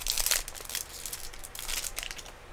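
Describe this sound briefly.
Foil wrapper of a Topps Chrome trading-card pack crinkling and tearing as it is ripped open by hand.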